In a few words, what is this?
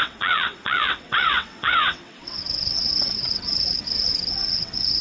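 crow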